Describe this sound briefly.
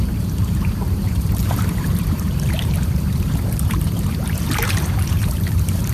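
Small lake waves lapping and splashing against shoreline rocks and pebbles in irregular little splashes, over a steady low rumble of wind on the microphone.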